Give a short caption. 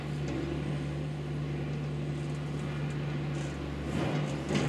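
Tracked demolition excavator's diesel engine running steadily.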